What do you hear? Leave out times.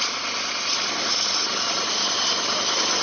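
A high-pressure water jet spraying against a Kubota RT120 walking tractor's engine and mud-caked cage wheels: a loud, steady hiss of spray, with a low machine hum underneath.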